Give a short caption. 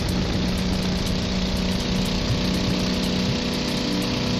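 Inboard engine of a high-performance boat with open chrome exhaust pipes, running steadily and loud at speed over the rush of wind and water.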